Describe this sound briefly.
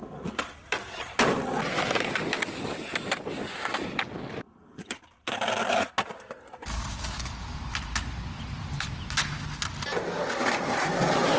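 Skateboard.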